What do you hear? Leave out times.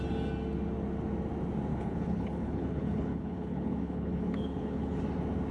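A steady mechanical drone with a low rumble and an even, held hum.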